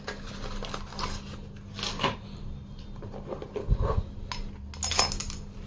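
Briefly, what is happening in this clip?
Scattered small metal clicks, clinks and handling knocks as the grip of a Beretta M9A3 CO2 air pistol is opened with an Allen key and a 12-gram CO2 cylinder is taken out and fitted, with a few sharper clicks spread through.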